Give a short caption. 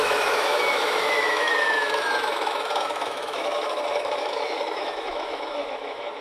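Evolution S355MCS 14-inch metal-cutting chop saw spinning up with a rising whine.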